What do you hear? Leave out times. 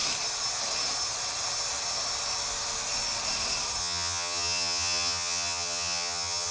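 Corded electric drill running steadily with a high whine while the cut end of a garage door spring is held against the spinning bit to grind off its sharp edges.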